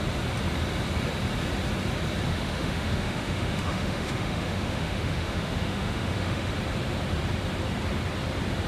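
Steady flight-deck noise of an Airbus airliner in flight: an even rush of airflow and ventilation over a low drone, unchanging in level.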